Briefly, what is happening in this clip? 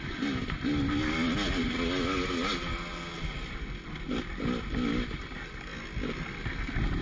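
Dirt bike engine revving up and down again and again under the throttle while riding a trail.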